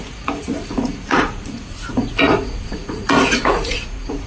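Spatula stirring a wet mix of chana dal, ada and sago in melted jaggery in a non-stick pan, with irregular scrapes and knocks against the pan. The sharpest knocks come a little over a second in and again just over three seconds in.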